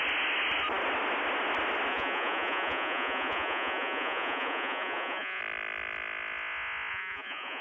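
Steady static hiss, narrow-band like an open telephone line. About five seconds in it gives way to a buzzy steady multi-tone for about two seconds, then the hiss returns and fades out.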